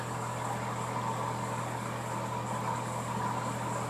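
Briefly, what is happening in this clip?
Steady low hum with an even hiss, typical of a bathroom ceiling exhaust fan running.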